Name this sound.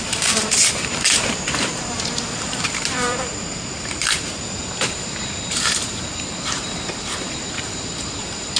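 rustling undergrowth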